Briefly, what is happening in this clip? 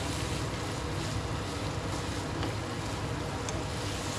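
Gas stove flame and a pan of minced beef in soy sauce simmering on it: a steady rushing noise with a low rumble, and brief spells of brighter hiss from the cooking sauce now and then.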